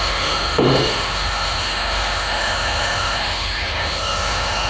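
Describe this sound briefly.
Cordless electric pet clippers running with a steady buzz as they trim the long fur of a Persian cat's tail.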